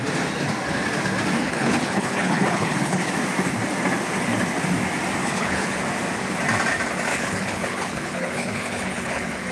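Cars of a small steel roller coaster running along the track: a steady noise of wheels on steel rails.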